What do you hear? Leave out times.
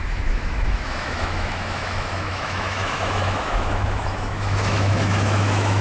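Small, gentle sea waves breaking and washing up onto a sandy beach.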